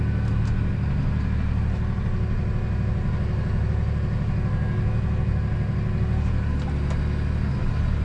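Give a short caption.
Massey Ferguson tractor's diesel engine running steadily, heard from inside the cab.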